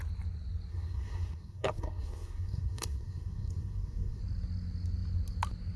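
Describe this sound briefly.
Crickets chirping steadily over a low rumble, with a few sharp clicks and clinks of a small glass bottle and tableware being handled.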